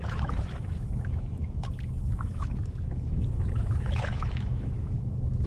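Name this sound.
kayak paddle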